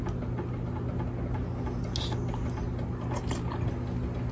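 A metal spoon clinks faintly against a ceramic soup bowl, with one brief soft slurp-like hiss about two seconds in, as soup is spooned up and eaten. A low steady hum runs underneath.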